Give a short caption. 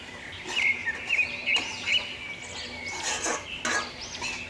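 A metal spatula stirring and scraping diced potatoes in a kadhai (wok), with frequent irregular clinks and scrapes against the pan and a faint sizzle. Birds chirp in short bursts several times.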